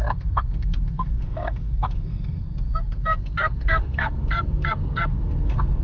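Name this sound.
turkey call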